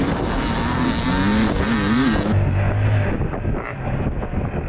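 KTM 250 XC two-stroke dirt bike engine revving up and down on the throttle. About halfway through the sound changes abruptly to a duller, rougher rumble with scattered knocks.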